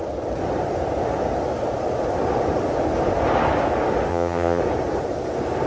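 Steady low rushing rumble of noise that swells briefly about three and a half seconds in.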